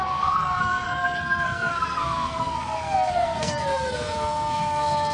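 FDNY fire truck mechanical sirens. One winds up quickly to a high wail about one and a half seconds in, then slowly falls away, over a second siren holding a steady tone that sags gradually lower.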